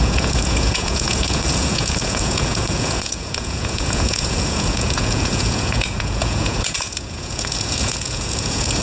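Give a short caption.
An egg frying in a small pan on a wood-burning rocket stove: a steady sizzle with frequent sharp pops and crackles from the pan and the burning wood.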